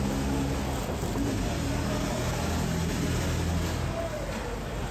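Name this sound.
motor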